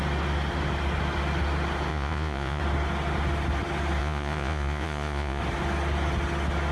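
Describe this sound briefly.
Steady low engine hum with a constant drone, unchanging throughout.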